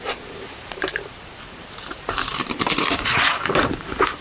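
Paper page of a picture book being turned by hand: a short rustle with a few crisp flicks about two to four seconds in.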